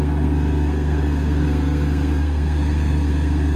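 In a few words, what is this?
tractor, chainsaw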